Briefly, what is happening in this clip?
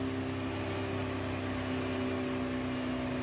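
Wood sawdust machine running with a loud, steady low hum.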